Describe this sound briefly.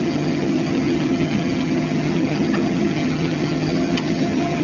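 JCB backhoe loader's diesel engine running steadily under load while the machine digs earth.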